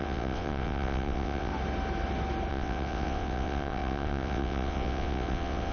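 A large engine or machine running steadily, with a constant low rumble and a thin steady whine above it.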